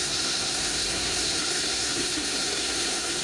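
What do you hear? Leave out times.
Hand-held concrete cut-off saw running steadily under load, its blade cutting into a concrete floor, with a hiss of high-pitched grinding over the motor.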